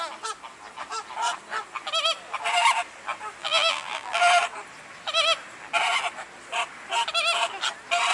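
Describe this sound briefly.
American flamingos honking.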